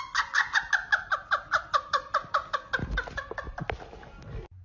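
A woman laughing hard in rapid, high-pitched bursts, about five a second, with a few low thumps near the end. The laughter cuts off suddenly.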